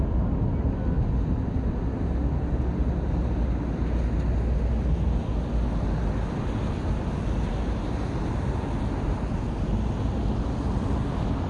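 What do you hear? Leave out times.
Steady city road traffic.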